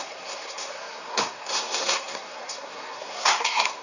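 A pizza cutter wheel rolling through the crisp crust of a freshly baked cheese pizza onto a wooden peel: several crunching, scraping strokes, the loudest near the end.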